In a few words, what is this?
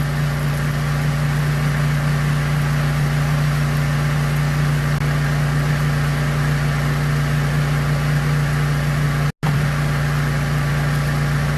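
engine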